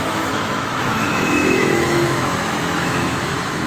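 Steady street traffic noise from passing vehicles.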